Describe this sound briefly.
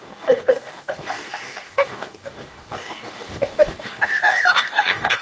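Shih Tzu digging at a bed comforter.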